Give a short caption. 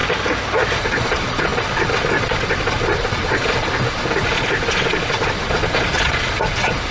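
New ash handle being twisted and pressed onto a Narex chisel's tang: faint scraping and rubbing of wood, with scattered sharp knocks and taps.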